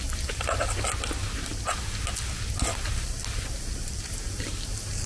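Wood cooking fire crackling with scattered sharp pops, several loud ones bunched together between about a half and three and a half seconds in, then only a few faint ones.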